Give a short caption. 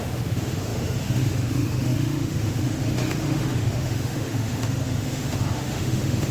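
Chapli kababs frying in a large shallow pan of deep, bubbling oil, sizzling steadily over a constant low rumble. Voices are faintly heard in the background.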